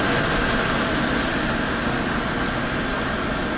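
A machine running steadily: a smooth rushing noise with a steady high whine, slowly growing fainter.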